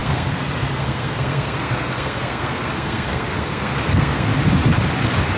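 Heavy rain falling in a steady hiss, with a low steady hum underneath and a few soft thumps about three and a half to four and a half seconds in.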